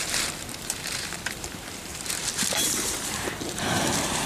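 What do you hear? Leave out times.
Crinkly rustling and crackling, the sound of a plastic bag being crumpled as a baby elephant's trunk works at it.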